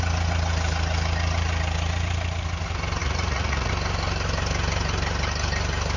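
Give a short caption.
Old Ford tractor's engine running steadily as it pulls a potato plow through the rows, a constant low drone.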